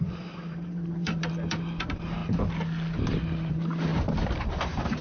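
Boat engine idling with a steady low hum that drops out briefly about four seconds in. Sharp knocks and clatter sound on deck, several of them close together between one and two seconds in.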